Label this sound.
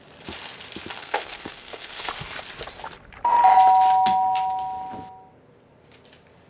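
doorbell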